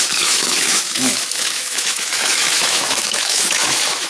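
Plastic packing wrap crinkling and crackling as hands pull and crumple it, in two busier stretches: the first second and from about halfway to near the end.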